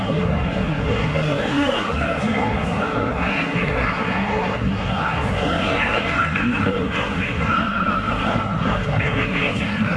Calçadão de Londrina: Manifestação contra Dilma Rousseff - Manifestação contra Dilma Rousseff / Manifestation against Dilma Rousseff
Panorama sonoro: milhares de participantes de uma manifestação contra a presidenta Dilma Rousseff com apitos, cornetas, caminhões de som e palavras de ordem. A manifestação se originou na Avenida Higienópolis e percorreu todo o Calçadão em um domingo à tarde.
Thousands of participants in a demonstration against President Dilma Rousseff with whistles, horns, sound trucks and slogans. The demonstration originated in the Avenue Higienópolis and it crossed the whole Boardwalk on a Sunday afternoon.
Londrina - PR, Brazil, 13 March 2016